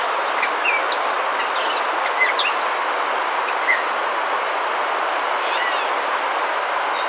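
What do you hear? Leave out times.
Many birds chirping.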